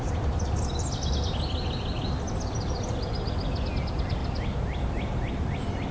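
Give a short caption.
Northern cardinal singing.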